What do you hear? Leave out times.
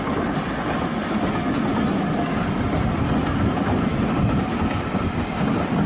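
A steam-hauled passenger train of vintage carriages rolling past close by, its wheels clicking over the rail joints.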